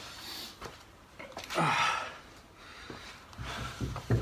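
Hand buffing pad rubbing back and forth over a freshly waxed wooden tabletop, in quick rhythmic strokes that start a little before three and a half seconds in. Earlier there is one falling swish about one and a half seconds in.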